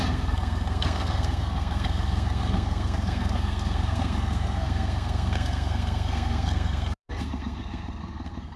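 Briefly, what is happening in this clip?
Tractor diesel engine running steadily while pulling a mulch-film laying implement across raised beds.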